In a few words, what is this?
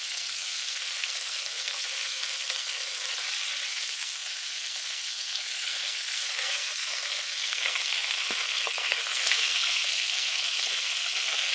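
frying food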